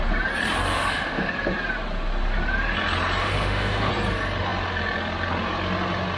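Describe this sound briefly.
Jeep Wrangler JL driving slowly over a rough dirt and slickrock trail: a low engine rumble that rises and falls.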